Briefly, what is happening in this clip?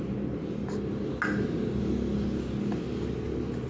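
Small plastic toy cups clicking and tapping as stacked cups are pulled apart and set down: about six short, sharp clicks.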